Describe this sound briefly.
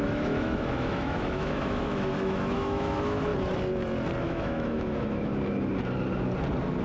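A Pro Truck race truck's engine, heard from inside the cockpit at racing speed.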